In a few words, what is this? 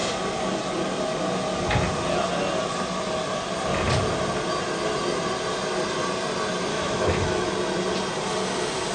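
steam locomotive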